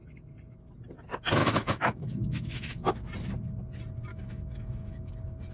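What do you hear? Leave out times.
Bursts of quick small clicks and scraping from hands handling small workpieces on a workbench, over a faint steady hum. There are three bursts, the first and loudest opening with a sharp click.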